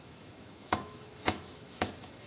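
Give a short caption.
Knife blade clinking against the bottom of a glass bowl as it cuts down through a ball of pastry dough.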